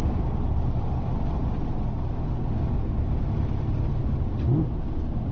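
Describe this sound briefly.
Chevrolet Camaro ZL1 1LE's supercharged 6.2-litre V8 running at track speed under heavy wind and road rumble.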